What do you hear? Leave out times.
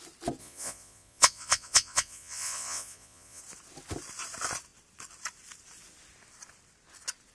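Steel spiral hand auger being twisted into grassy soil: repeated gritty scraping and crunching as the blade cuts through earth and roots, in irregular bursts with each turn.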